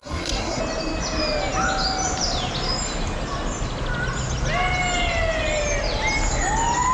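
Woodland ambience: birds chirping and calling, with several long gliding calls, over a steady low rumble. The sound cuts in just after a brief silent gap at the start.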